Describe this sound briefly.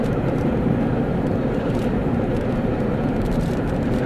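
Steady road and engine noise heard inside a moving car's cabin: a continuous low rumble of tyres and engine at street speed.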